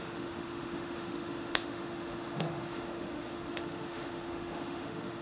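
Steady machine hum with a few sharp clicks, the loudest about one and a half seconds in.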